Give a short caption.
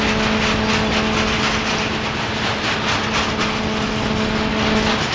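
Class 56 diesel locomotive hauling a freight train of box wagons past.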